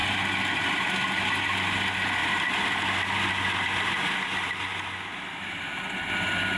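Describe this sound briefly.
Kubota DC-70 Plus rice combine harvester's diesel engine running steadily while the machine cuts rice, with a low hum that swells and eases slowly.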